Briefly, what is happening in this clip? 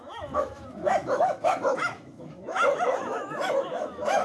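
A pack of penned dogs barking over and over.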